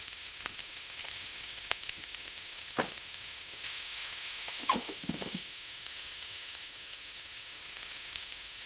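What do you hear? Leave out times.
Avocado wedges and red and yellow bell pepper strips sizzling as they fry in a pan, with a few light clicks scattered through.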